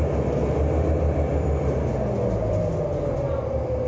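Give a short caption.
Cabin sound of a New Flyer D40LF city bus under way: its Cummins ISL diesel and Allison B400 automatic transmission, running without torque-converter lockup.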